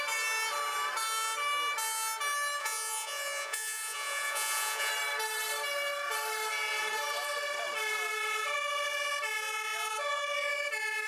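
Several fire engine two-tone sirens sounding at once, each alternating between a high and a low note, overlapping out of step with one another. The sound cuts off suddenly near the end.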